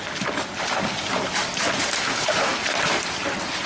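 Tennessee Walking Horses' hooves stepping and splashing in a shallow creek: irregular splashes and knocks, several to a second.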